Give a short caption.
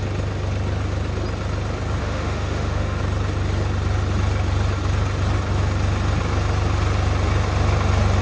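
Sonalika Mileage Master 39 tractor's diesel engine running steadily as the tractor works a rear blade through mud.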